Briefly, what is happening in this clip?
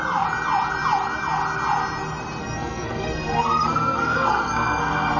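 An emergency vehicle's siren going by: a rising wail.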